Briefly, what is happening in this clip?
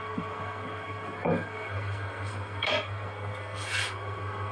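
Kitchen utensils knocking while a paratha is rolled out and put on the tawa.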